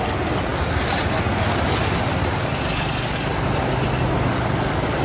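An engine running steadily under an even rushing noise, with no change in level.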